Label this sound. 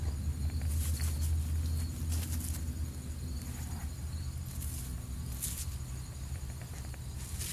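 soil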